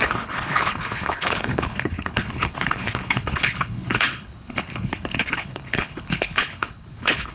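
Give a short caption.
Paper pages of a graphic novel rustling and crinkling as a hand handles and turns them, with many irregular sharp crackles and taps.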